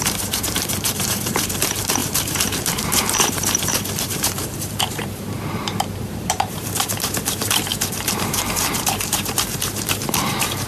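Screwdriver tightening the float-bowl screws on a small pocket-bike carburetor: faint, irregular small clicks of the tool and metal parts.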